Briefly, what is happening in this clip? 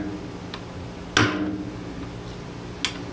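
Claw hammer tapping a trigger-group pin back through the steel receiver of a Savage/Stevens 820B pump shotgun.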